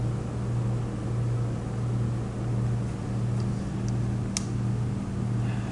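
A steady low hum that wavers slightly, with one faint click about four and a half seconds in.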